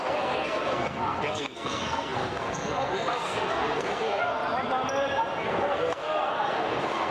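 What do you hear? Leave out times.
Badminton play on a gym's hardwood courts: rackets hitting shuttlecocks and players' shoes thudding and squeaking on the floor, over steady voices echoing in a large hall.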